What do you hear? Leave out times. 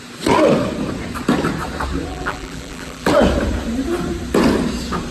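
Tennis ball struck by racquets and bouncing in a doubles rally.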